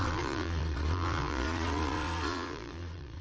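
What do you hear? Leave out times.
Bajaj Pulsar 220F's single-cylinder engine being revved again and again through its side-mounted exhaust, the pitch rising and falling with each blip of the throttle.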